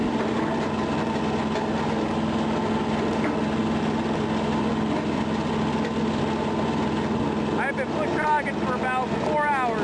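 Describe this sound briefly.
John Deere 650 compact tractor's small three-cylinder diesel running steadily under load, driving a rotary cutter through dense brush.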